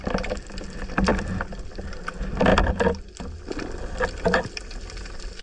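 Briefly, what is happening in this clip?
Underwater water noise heard through a diving camera's housing as a freediver swims: steady water rushing and gurgling.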